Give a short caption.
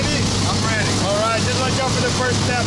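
Steady loud drone of a jump plane's engine and propeller, heard from inside the cabin, with a low hum that holds throughout.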